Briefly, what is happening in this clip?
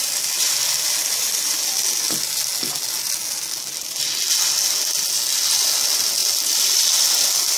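Jowar and rice paddu batter sizzling in the hot, oiled cups of a paddu pan as it is ladled in: a steady high hiss.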